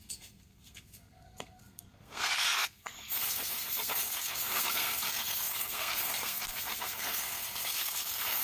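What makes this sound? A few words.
gas torch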